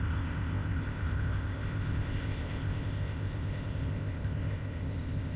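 Diesel locomotive of an approaching freight train, its engine a steady low drone with a hum.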